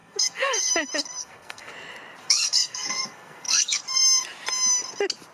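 A husky biting a squeaky dog toy, making it squeak again and again in quick bursts. Some squeaks are held on one pitch and some slide up and down.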